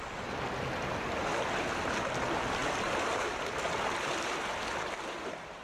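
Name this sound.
waves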